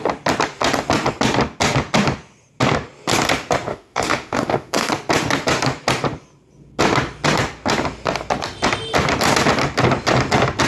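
Clear plastic window of a doll's box crackling and clicking under fingers, a quick uneven run of sharp clicks, several a second, with two short pauses. Near the end the clicks stop and a low steady hum is left.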